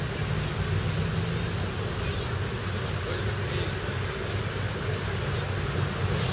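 Steady road-traffic din with a low engine hum running under it.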